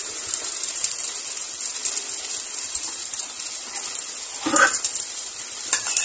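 Goat cheese rounds frying in oil in a non-stick pan: a steady, faint high sizzle with light crackles.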